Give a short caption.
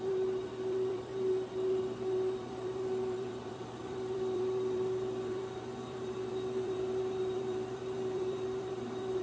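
Fanuc R2000iB/210F industrial robot's servo drives whining as the arm swings up and extends.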